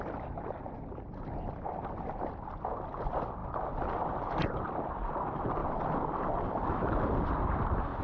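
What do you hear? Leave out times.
Water sloshing and splashing as a surfer paddles a surfboard, arms stroking through the water, with wind buffeting the microphone.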